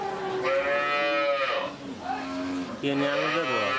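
Dairy cow mooing: a long call about half a second in, then a second long call starting about three seconds in.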